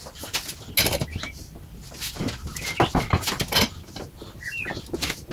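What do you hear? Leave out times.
Scattered knocks and clatter as glued wooden strips for an end-grain butcher block are pushed together and steel pipe clamps are set across them. Short bird chirps come and go between the knocks.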